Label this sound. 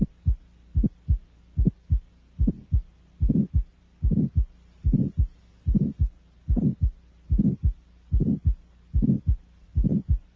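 heartbeat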